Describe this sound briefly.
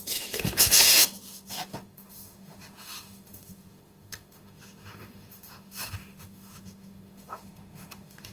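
Paper rustling as an 1891 paper-wrappered book is handled and leafed open.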